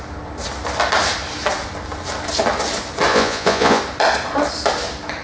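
Irregular clicks and taps from a large dog moving on a hard floor and taking a plastic retrieve block in its mouth.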